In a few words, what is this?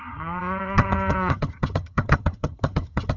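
cow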